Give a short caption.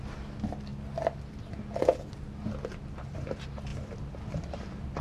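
Doberman gnawing a frozen raw chicken thigh on concrete: irregular crunches and clicks of teeth on frozen meat and bone.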